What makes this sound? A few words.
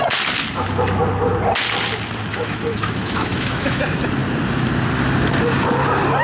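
whip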